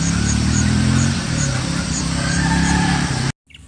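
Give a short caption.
Rural outdoor background with roosters crowing in the distance and a short run of high chirps.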